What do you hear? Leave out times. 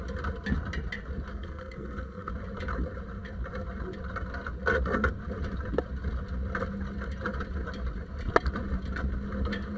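Zetor tractor engine running steadily as it pulls a spring-tine field cultivator through soil, with a few sharp knocks and rattles from the cultivator's steel frame and tines.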